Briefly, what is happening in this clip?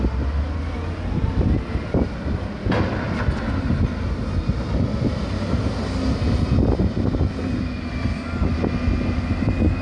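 Diesel engines of heavy earthmoving machinery running, with frequent metallic clanks and rattles.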